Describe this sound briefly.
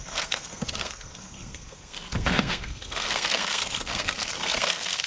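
A hand rummaging in an ice-filled cooler: ice cubes clattering and shifting, with plastic snack wrappers crinkling as a handful of fun-size chocolate bars is pulled from a bag.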